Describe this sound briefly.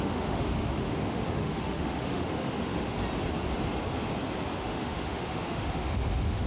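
Ocean surf breaking and washing up a sandy beach, with wind rumbling on the microphone.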